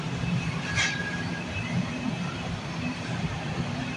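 Supermarket background sound: a steady low hum, with a faint click about a second in.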